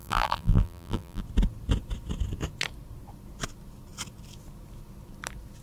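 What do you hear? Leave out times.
A small metal spatula scraping and crumbling pressed powder out of a compact, making a run of crisp scratches, crunches and clicks.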